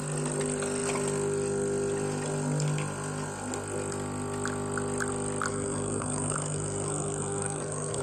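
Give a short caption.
Jura Impressa A5 bean-to-cup coffee machine brewing: a steady pump hum with a hiss of water and coffee pouring into the cup.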